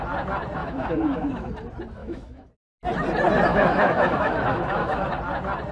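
Several people's voices and laughter in a dense mix, in two stretches split by a brief silent cut about two and a half seconds in, ending with a short falling call.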